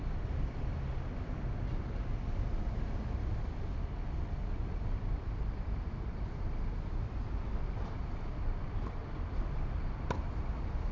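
Steady low outdoor rumble, with one sharp crack of a tennis ball struck by a racquet about nine and a half seconds in and a few much fainter ball hits earlier.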